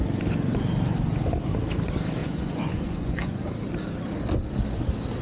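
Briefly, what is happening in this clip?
A car running steadily close by.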